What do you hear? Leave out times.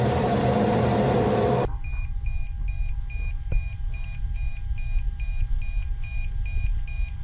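Cockpit noise of a Su-25 attack jet in flight: the twin turbojet engines and rushing air make a loud, steady rumble.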